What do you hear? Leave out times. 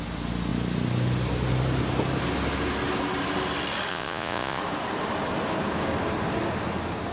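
BR Class 121 'Bubble Car' single-car diesel multiple unit passing through a station.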